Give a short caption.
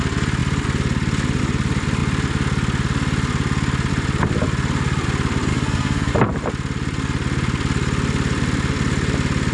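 Petrol engine of a portable bandsaw sawmill running steadily as the band blade cuts through a log.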